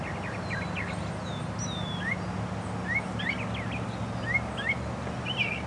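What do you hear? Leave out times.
Wild songbirds chirping.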